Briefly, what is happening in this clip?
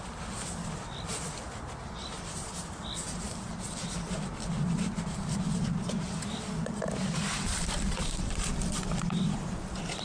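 Hands rustling tissue paper and aluminium foil and handling a metal can while packing and covering a homemade alcohol stove.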